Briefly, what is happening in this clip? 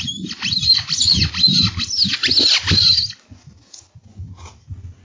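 Fox call being worked.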